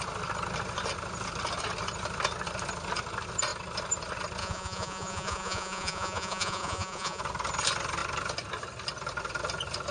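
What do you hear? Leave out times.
1955 Bristol 22 crawler tractor's 2.2-litre four-cylinder petrol/TVO engine running steadily while pulling a plough, with frequent light rattles.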